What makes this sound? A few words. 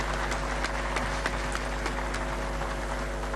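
applause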